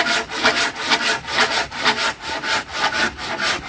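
Handsaw cutting through a wooden board, in steady back-and-forth strokes about three a second.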